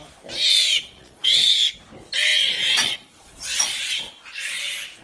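Newborn Welsh piglets squealing: about six high-pitched, wavering squeals in a row, roughly one a second.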